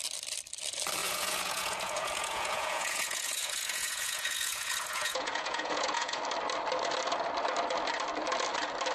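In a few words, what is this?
marbles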